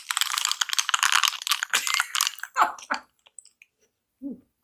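Carbonated Hot6 energy drink fizzing and crackling over ice in a glass mug, a dense crackle of tiny pops that dies away after about two and a half seconds.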